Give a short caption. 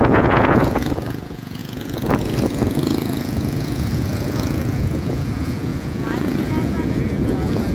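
A steady low rumble of outdoor noise with faint voices of people in the background.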